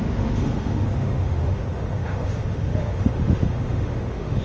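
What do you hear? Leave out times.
Busy city street traffic.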